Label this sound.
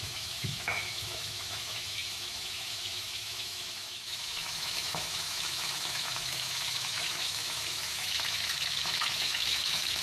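frying fish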